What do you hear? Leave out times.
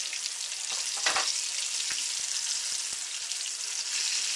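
Flour-dredged venison backstrap frying in hot oil in a cast iron skillet, a steady sizzle that grows louder as more pieces go into the pan, with a few sharp clicks.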